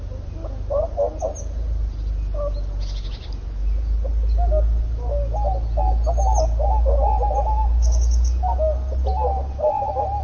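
Birds calling: a run of low, wavering calls, busiest in the middle, with a few short high chirps, over a steady low hum.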